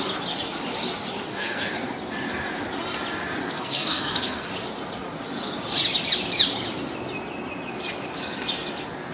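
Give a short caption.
Small birds chirping in the trees, a steady stream of short, high calls repeating throughout, over faint outdoor background noise.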